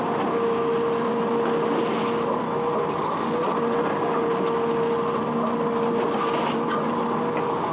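Hitachi Zaxis 210F amphibious excavator's diesel engine running steadily, with a steady whine over the engine noise.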